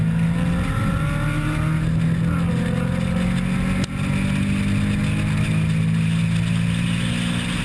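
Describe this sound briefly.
Race car engine heard onboard at racing speed, climbing in pitch as it accelerates.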